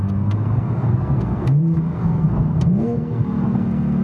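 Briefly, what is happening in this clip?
2009 Nissan 370Z's 3.7-litre V6 heard from inside the cabin through a Fast Intentions exhaust with carbon-fibre resonators and non-resonated high-flow cats. It idles.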